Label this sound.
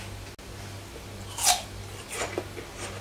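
food handling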